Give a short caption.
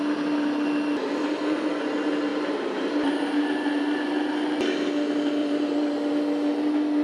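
Hydraulic pump of a 1/14-scale radio-controlled Caterpillar 374 excavator running with a steady whine while the grab is worked.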